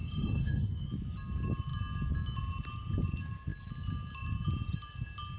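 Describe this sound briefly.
Bells on grazing cows clanking and ringing, several bells at different pitches sounding over one another. Underneath is a louder, uneven low rumble on the microphone.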